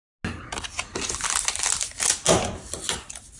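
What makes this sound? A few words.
booster pack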